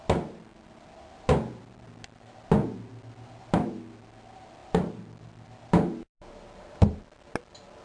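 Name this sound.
drum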